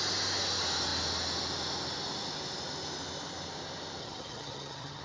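Orion VII 3G transit bus engine pulling away under load: very loud and struggling, a strong high hiss over a low drone that fades slowly as the bus moves off. The uploader thinks the sound could be a turbo problem.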